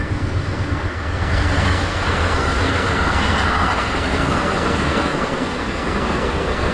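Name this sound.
rumble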